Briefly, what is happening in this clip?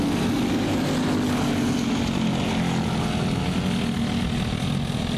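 A pack of racing karts with Briggs & Stratton LO206 single-cylinder four-stroke engines running at speed around the track, a steady loud drone of several engine notes overlapping.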